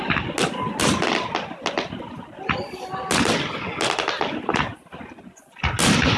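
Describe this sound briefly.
Aerial firework shells bursting in quick succession, a run of sharp bangs and crackles.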